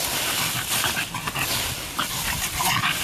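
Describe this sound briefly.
A French bulldog breathing hard and snuffling as it bites and plays at a plastic leaf rake in a pile of leaves, with leaves rustling and crackling and the rake tines scraping through them.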